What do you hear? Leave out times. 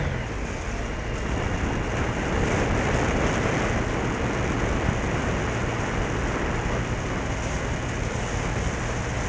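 Motorcycle engine idling quietly.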